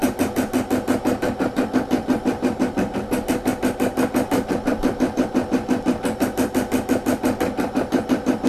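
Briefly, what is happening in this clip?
Brother SE600 embroidery machine stitching a design into canvas fabric, its needle going up and down in a rapid, even rhythm.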